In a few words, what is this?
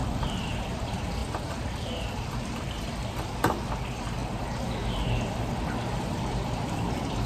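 ambience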